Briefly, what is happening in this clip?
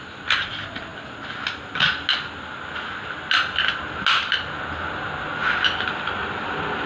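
Sharp metallic clicks and clinks of snap-ring pliers and a screwdriver against the steel clutch drum of a Perodua Viva Elite automatic transmission as its retaining snap ring and piston parts are worked loose.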